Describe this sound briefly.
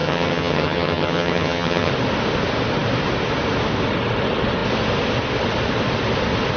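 Koshibu Dam's single conduit gate discharging: a jet of water blasting out and crashing into the plunge basin, a steady, dense rushing roar.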